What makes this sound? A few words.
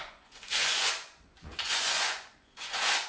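trowel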